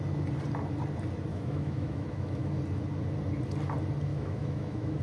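A steady low machine hum, with a few faint scrapes and clicks of a spatula as cooked chicken curry is spooned from a nonstick pan into a glass bowl.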